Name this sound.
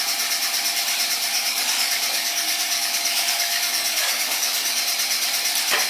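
machine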